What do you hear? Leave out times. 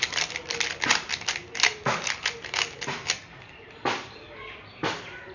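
Plastic Square-1 puzzle clicking and clacking as its layers are turned and sliced fast during a speedsolve.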